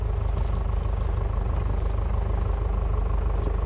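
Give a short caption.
1959 Fordson Power Major's 3.6-litre four-cylinder diesel engine running steadily under load, pulling a three-furrow mounted plough through the soil.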